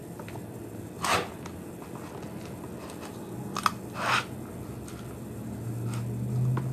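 Cardboard toy packaging being handled: two short crinkling scrapes a few seconds apart, a sharp click and a few light ticks. A low steady hum comes in about six seconds in.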